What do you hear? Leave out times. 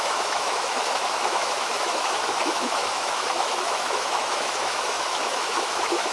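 Stream water running steadily, a constant even rush with no breaks.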